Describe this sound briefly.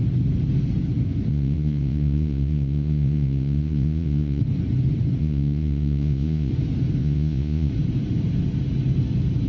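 Steady low rumble of a twin-engine jet airliner in flight, heard inside the cabin: engine noise and airflow over the fuselage, unchanging throughout.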